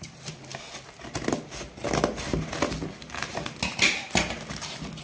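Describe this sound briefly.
Hands tearing and crumpling a cardboard parcel wrapped in packing tape: irregular rustles, rips and crackles.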